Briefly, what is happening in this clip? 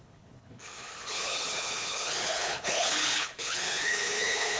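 Cordless drill driving screws into a plywood panel.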